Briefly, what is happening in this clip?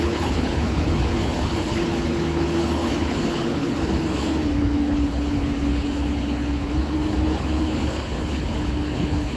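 Engine of a small articulated farm loader running steadily while it pushes manure along a concrete cowshed alley with its bucket.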